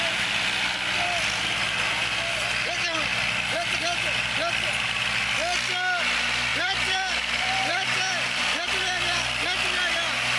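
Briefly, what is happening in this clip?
Two Massey Ferguson tractors, a 135 and a 240, straining against each other on a tow chain in a tug-of-war, their diesel engines working hard under heavy load in a steady drone.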